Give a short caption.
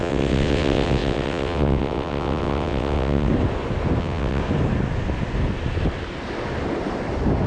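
Wind buffeting the microphone with a steady low rumble over ocean surf breaking and washing on jetty rocks.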